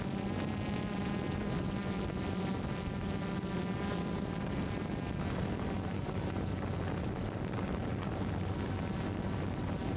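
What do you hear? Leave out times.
Quadcopter drone's electric motors and propellers running steadily, a loud drone whose pitch wavers slightly as the aircraft manoeuvres, with some wind noise.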